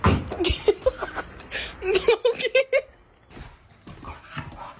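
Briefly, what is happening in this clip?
A dog's head thumping down onto wooden deck boards.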